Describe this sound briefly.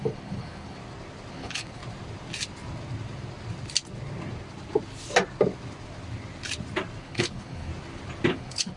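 Kitchen scissors snipping okra pods into a pot of ramen.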